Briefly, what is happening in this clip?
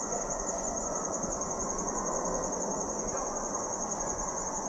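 Insects trilling steadily in a high, fine pulsing chorus. The echo of a distant gunshot dies away in the first moment.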